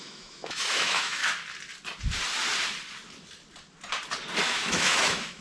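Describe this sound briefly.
Footsteps crunching and scuffing over debris on a littered floor, irregular and uneven.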